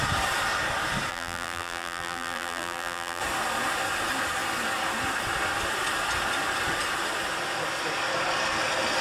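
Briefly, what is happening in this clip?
Steady hiss of steam from the standing LMS Royal Scot class 4-6-0 steam locomotive 46115 Scots Guardsman, with irregular low rumbles underneath.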